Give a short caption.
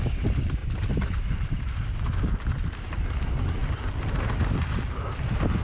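Wind buffeting the camera microphone as a downhill mountain bike rides fast down the trail, with the bike knocking and rattling over the rough ground throughout.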